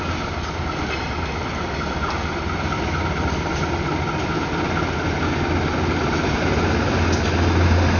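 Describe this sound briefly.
CC 201 (GE U18C) diesel-electric locomotive hauling a train of container flatcars past. A steady low engine drone, growing louder as the train comes by and the wagons roll past.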